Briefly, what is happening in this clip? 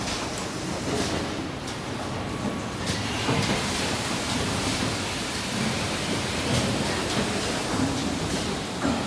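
Wraparound case packer and its conveyor line running.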